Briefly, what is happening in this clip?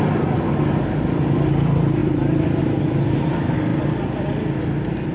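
Vehicle engine running while driving along a street, its pitch shifting a few times as it speeds up and eases off, over a steady road and wind noise.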